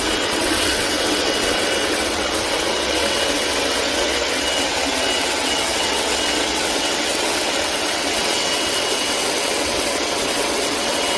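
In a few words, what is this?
air pump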